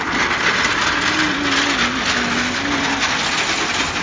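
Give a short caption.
Busy street-market ambience: a steady hubbub of background voices with the rattling clatter of a metal hand trolley rolling over the pavement.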